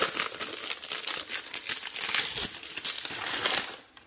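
Thin plastic wrapping crinkling as it is pulled off a hard plastic graded-card slab, with kraft packing paper rustling, in a dense run of crackles that stops about four seconds in.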